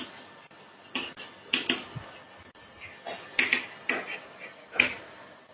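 Chalk writing on a blackboard: an irregular string of sharp taps and short scratchy strokes as letters are written. The loudest taps fall about one and a half, three and a half and four and a half seconds in.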